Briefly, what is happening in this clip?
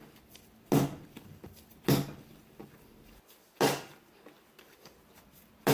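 Plastic cling film crinkling as it is pulled and stretched over a glass bowl of dough.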